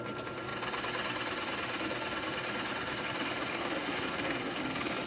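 Drill press running with a Forstner bit boring steadily through a wooden board, close to breaking through and popping the plug free.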